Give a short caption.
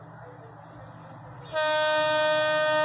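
Locomotive horn of an express train running through at speed.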